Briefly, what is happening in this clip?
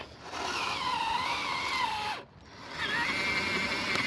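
Electric motor and gearbox of a 1/12-scale MN D90 6x6 RC crawler whining under throttle as it drives through mud, its pitch rising and falling with speed.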